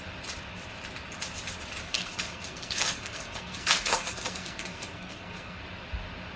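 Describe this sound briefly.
Foil wrapper of a 2020 Panini Mosaic basketball card pack crinkling and tearing open by hand.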